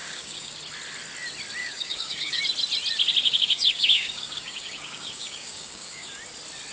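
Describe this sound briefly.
Tropical forest insects: a steady, rapidly pulsing high-pitched buzz throughout.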